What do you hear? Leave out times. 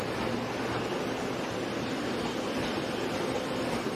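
Seoul Subway Line 4 341000-series electric train running past close by at low speed as it pulls into the station, with a steady rumble and hum from its wheels and running gear.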